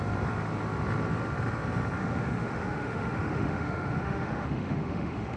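Yamaha sport motorcycle under way at about 62 km/h: steady engine and road noise heavily mixed with wind rumbling on the helmet or bike-mounted microphone. A faint steady whine drops out about four and a half seconds in.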